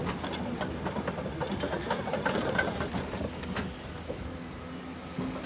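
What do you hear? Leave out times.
Custom Cat 330 tilter excavator at work: its diesel engine runs steadily under many sharp cracks, snaps and clanks, the sound of the machine breaking through wood and brush.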